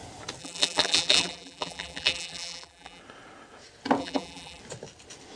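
Hands handling strips of brown tape on a golf shaft clamped in a vise: a few sharp clicks and taps about half a second in, one more a little later, and a short rustle of tape about three and a half seconds in.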